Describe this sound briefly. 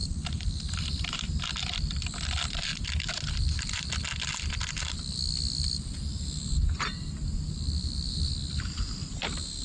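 Insects chirping steadily at a high pitch, with scattered clicks, clatters and rustles of camp cookware and food packaging being handled. A steady low rumble runs underneath.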